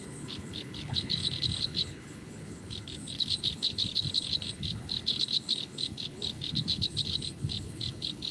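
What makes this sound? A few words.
animal call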